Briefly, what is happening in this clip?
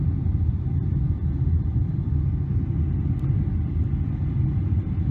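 Jet airliner cabin noise during the descent to landing: a steady low rumble of the engines and the airflow over the fuselage, with a few faint steady tones above it.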